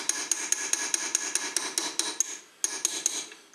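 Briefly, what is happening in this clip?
Hand engraving.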